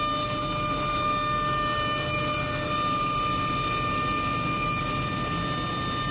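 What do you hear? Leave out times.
ShopSaber CNC router spindle, set to 18,000 rpm, running with a steady high whine as the bit cuts the outside profile through a plywood panel, over a constant rushing noise.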